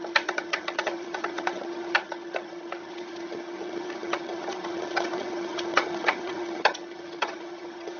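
Hand screwdriver driving screws into the plastic back case of an Aiwa boombox: irregular small clicks and ticks as the screws turn, over a steady hum.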